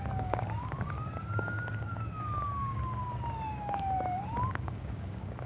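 An emergency vehicle's siren wailing, its pitch sliding down, rising slowly, then falling slowly and starting to rise again, with scattered clicks and low background noise beneath it. The sound cuts in just after the start and cuts out abruptly at the end, as in a stream dropout.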